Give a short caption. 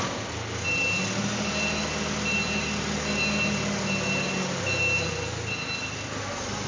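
Forklift engine revving up and down in several bursts.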